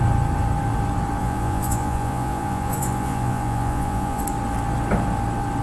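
A few sharp clicks of a computer mouse, each a quick pair, about one and a half, two and a half and four seconds in, over a steady electrical hum.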